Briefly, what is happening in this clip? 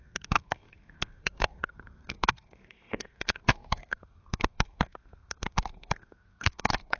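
Close-up wet mouth and licking sounds on the ear of a 3Dio binaural microphone.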